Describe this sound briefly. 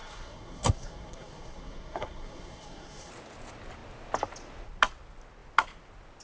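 Sharp wooden knocks and chops, about eight of them at uneven intervals, from work on the long wooden poles of a tipi-style shelter frame.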